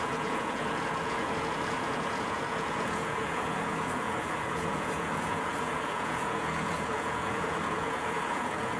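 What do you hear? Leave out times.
Mini vertical mill running with an end mill cutting a slot into a mild steel block.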